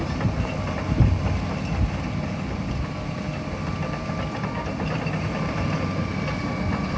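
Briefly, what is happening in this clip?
Fiat Kobelco EX355 crawler excavator's diesel engine running steadily as the machine digs and swings in gravel. A few sharp knocks come from the steel bucket working the gravel.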